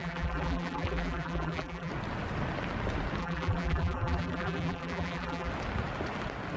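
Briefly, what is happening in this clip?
Steady rain falling, an even hiss with scattered sharp drops ticking close by.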